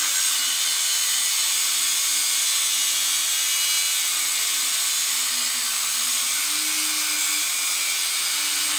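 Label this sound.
angle grinder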